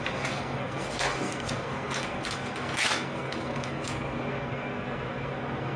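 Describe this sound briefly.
Crinkling and crackling of adhesive vinyl and its paper backing being handled and peeled apart.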